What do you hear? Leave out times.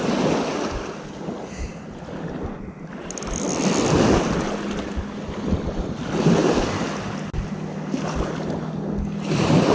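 Small waves lapping and breaking on a sandy, gravelly lake shore.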